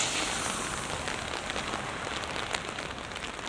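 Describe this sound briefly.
Steady heavy rain falling, an even hiss and patter.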